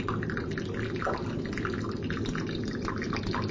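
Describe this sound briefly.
Melting icebergs crackling and popping: a dense, steady fizz of tiny clicks as air bubbles trapped in the glacial ice for centuries burst out into the water, over a steady low rumble.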